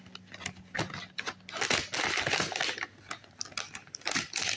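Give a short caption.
Handmade paper packet sealed with tape being torn open and crinkled by hand, in irregular bursts of tearing and rustling with short pauses and a few sharp crackles.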